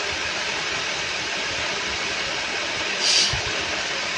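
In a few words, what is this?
parrot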